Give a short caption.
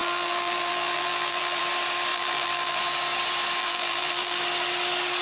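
The router spindle of a DIY CNC router running at high speed with a steady whine.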